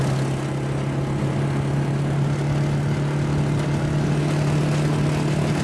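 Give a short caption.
Quad bike engine running at a steady, unchanging speed while towing a garden trailer: a constant hum over a rough background noise.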